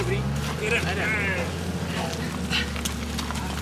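Heavy touring motorcycle's engine revving up at the start and then holding a steady raised drone under load, as the stuck bike is pushed up a loose dirt slope. Voices call out over it.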